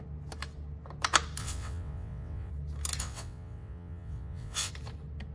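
Irregular sharp clicks from a hand wrench and socket tightening the mounting nuts of a transfer case shift motor, the loudest about a second in. A steady low hum runs underneath.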